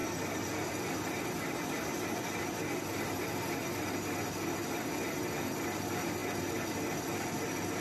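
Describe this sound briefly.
Manual engine lathe running steadily while a boring bar cuts the inside of a large ring-shaped workpiece: an even, unbroken noise of the machine's drive and the cut, with no pauses or changes.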